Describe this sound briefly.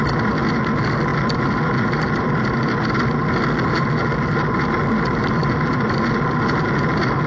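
Boat engine running at a steady speed, holding an even pitch throughout.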